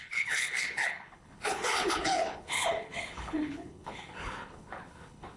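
Baby laughing in hearty bursts, loudest in the first half and tailing off after about three and a half seconds.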